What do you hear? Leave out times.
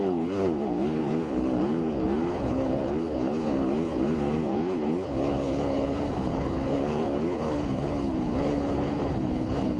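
Yamaha WR250F four-stroke single-cylinder dirt-bike engine ridden hard, revving up and down without a break.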